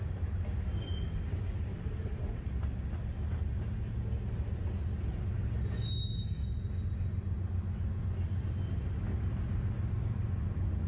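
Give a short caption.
Freight train rolling past with a steady low rumble of cars on the rails.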